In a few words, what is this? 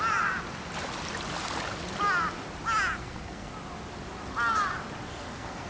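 bird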